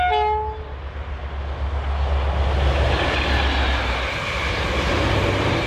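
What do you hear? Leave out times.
Diesel locomotive approaching with a low rumble.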